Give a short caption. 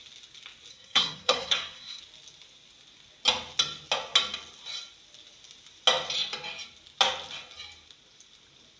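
Metal spoon scraping and clinking against a stainless steel frying pan and a pot as fried carrot pieces are scooped from one to the other, in irregular clusters of knocks. Hot oil sizzles faintly in the pan between them.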